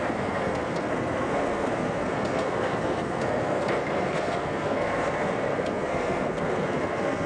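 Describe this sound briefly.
R-32 subway train running at speed through a tunnel: a steady, loud noise of steel wheels on rail heard from inside the car, with a few faint clicks over rail joints.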